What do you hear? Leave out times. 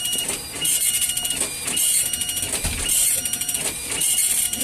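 Compuprint 3056 dot matrix printer printing its settings page.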